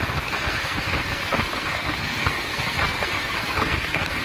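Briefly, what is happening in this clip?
Mumbai suburban electric local train running at speed, heard from on board: a steady, continuous rumble and rattle of the moving train.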